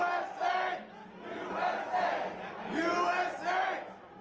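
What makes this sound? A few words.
crowd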